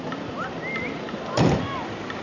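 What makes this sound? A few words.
car door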